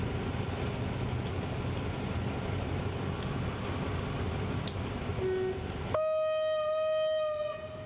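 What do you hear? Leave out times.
GE-A class diesel-electric locomotive running with a steady low engine drone.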